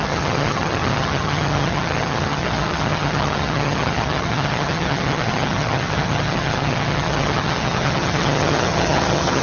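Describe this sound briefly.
Steady wind noise on the microphone: an even rushing hiss with a low rumble underneath that swells slightly now and then.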